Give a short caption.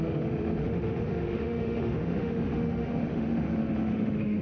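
Sport motorcycle engine under way at speed, with wind rushing over the microphone. The engine note sags slowly and holds.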